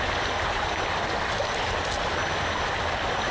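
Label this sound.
river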